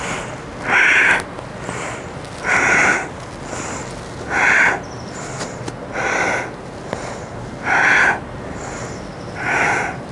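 A woman breathing audibly and forcefully in a steady rhythm, paced with side-to-side crunches. There are seven breathy rushes, about one every second and three-quarters.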